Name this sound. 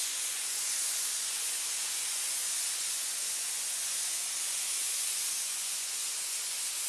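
steam locomotive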